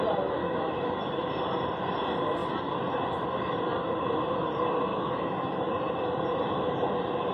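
Dubai Metro train running at speed, heard from inside the carriage: a steady rolling rumble of wheels on rail with a faint steady hum.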